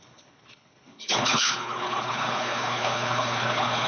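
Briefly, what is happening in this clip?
Tyre-changer machine: two metal clanks.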